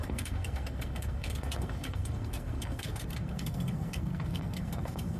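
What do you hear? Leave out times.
Raindrops tapping irregularly on the canvas of an inflatable tent, heard from inside as scattered light ticks over a low rumble.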